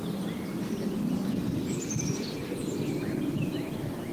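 Outdoor ambience: a low, steady background noise with a few faint, short bird chirps scattered through it.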